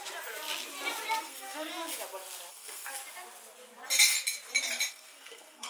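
Background chatter of several people at a shared floor meal, with plates and cutlery clinking and a brief louder clatter about four seconds in.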